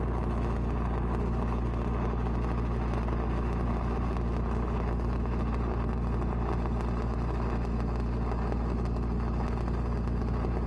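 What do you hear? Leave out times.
Continuous crackle of a stick-welding arc burning a 5/32 E8010 cellulose rod downhill on steel pipe, over the steady running of a Lincoln SAE 300 engine-driven welding machine.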